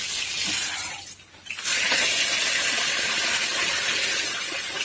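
Water splashing as raw rice is rinsed in a steel bowl: the rinse water is poured off onto the ground, stops briefly about one and a half seconds in, then a tap runs into the bowl, refilling it.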